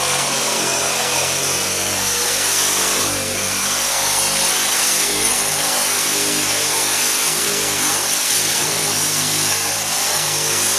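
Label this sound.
motor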